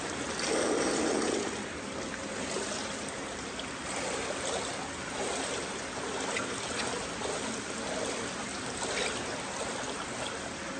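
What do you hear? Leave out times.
Indoor swimming pool ambience: steady water trickling and lapping.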